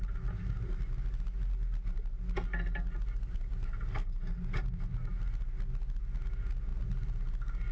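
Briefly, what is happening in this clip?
Steady low hum of the boat's engine running, with scattered knocks and clicks of tackle and gear on the deck.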